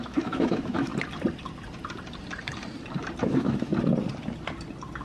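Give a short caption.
Drip coffee maker brewing: water gurgling and trickling through the machine.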